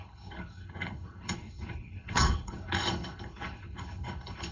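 Small metal clicks and rattles of bolts and hardware being handled at a steel tool chest, with one sharp clank about two and a half seconds in and a lighter knock just after.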